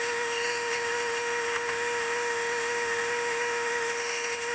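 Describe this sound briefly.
60-horsepower Kubota tractor-backhoe working: the diesel engine and hydraulics run with a steady high whine, with scattered cracks and knocks as the bucket digs at and pries on a tree stump's roots.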